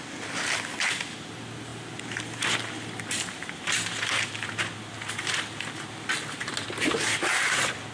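Handling rubs and footsteps: a scatter of short clicks and scuffs. Near the end comes a louder half-second rattle and scrape as the GMC Yukon's front door is opened.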